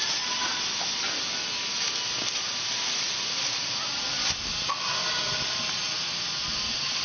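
A hand rubbing and pressing a plastic waterproofing membrane sheet against a wall: rasping scrapes over a steady high hiss.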